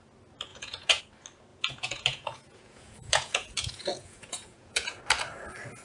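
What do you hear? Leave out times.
Computer keyboard typing: irregular runs of key clicks with short pauses between them.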